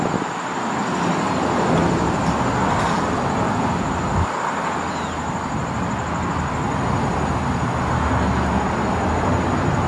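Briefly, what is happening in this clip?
Briggs & Stratton single-cylinder engine on a Craftsman tiller running steadily on a newly fitted replacement carburetor, with a few sharp clicks along the way.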